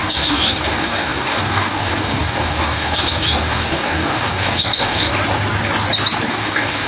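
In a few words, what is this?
prinia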